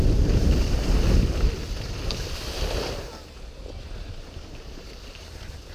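Wind rumbling on the action camera's microphone and skis sliding and scraping over packed snow during a downhill run. The noise is loud at first, drops markedly about three and a half seconds in, and picks up again at the end.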